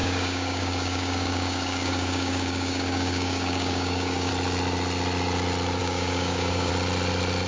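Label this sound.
diesel engine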